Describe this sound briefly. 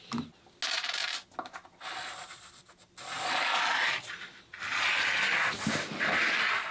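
Pencil scratching marks onto wooden boards along a thin wooden pattern, in a series of short scraping strokes with pauses between, and a few sharp clicks of small tools being set down.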